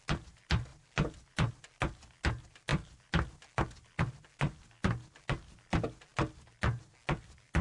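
Footsteps walking at a steady, brisk pace on a metal surface, about two and a half steps a second. Each step is a sharp metallic clank with a short ringing tail.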